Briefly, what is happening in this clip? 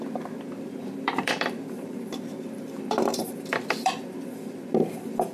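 Irregular clinks, taps and knocks of a utensil against a plastic bottle-top funnel and a stainless steel mixing bowl while a thick soap mixture is pushed and scraped, over a steady low hum.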